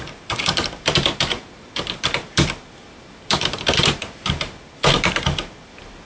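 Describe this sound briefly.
Computer keyboard being typed on in short, irregular bursts of keystrokes with brief pauses between them.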